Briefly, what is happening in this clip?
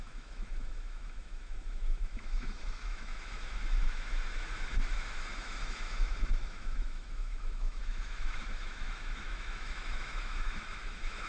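Small surf waves washing in and out on a beach.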